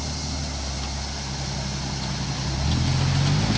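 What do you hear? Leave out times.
Engine of a red Jeep-style off-road vehicle running at low speed as it fords a shallow river, its wheels throwing up spray over the rush of the water.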